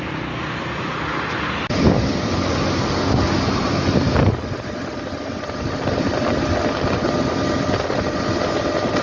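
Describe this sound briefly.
A road vehicle under way, heard from on board.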